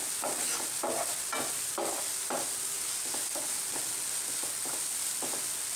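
Chopped onions sautéing in oil in a nonstick frying pan, with a steady sizzle. A wooden spatula stirs and scrapes against the pan about twice a second for the first three seconds, then less often.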